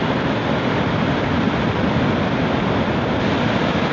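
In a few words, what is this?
ocean surf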